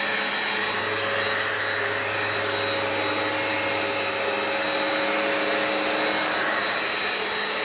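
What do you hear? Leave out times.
Hoover Power Path upright carpet cleaner running steadily as it cleans a carpet stain.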